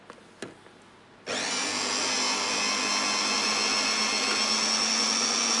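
Small electric blender switching on about a second in and running steadily at one speed, pureeing pumpkin soup; a few light handling clicks before it starts.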